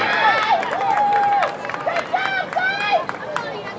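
Spectators shouting and yelling over each other during a youth football play, several high voices calling out long held shouts, with sharp clicks mixed in; the shouting dies down near the end.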